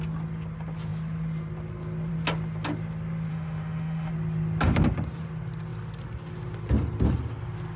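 A vehicle engine idles with a steady low hum. A couple of clicks are followed about five seconds in by a loud car-door slam, then two softer thumps near the end.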